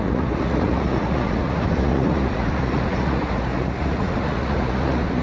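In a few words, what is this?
wind noise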